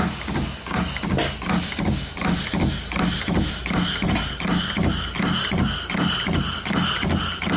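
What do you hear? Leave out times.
Stuart model beam steam engine running at a steady speed, ticking in an even rhythm of sharp clicks.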